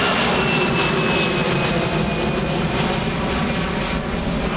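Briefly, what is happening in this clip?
Airbus A320-200 jet engines at takeoff thrust as the airliner lifts off and climbs away.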